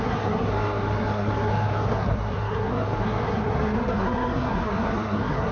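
Steady road and engine noise inside a car's cabin at freeway speed, with a constant low hum under the tyre noise.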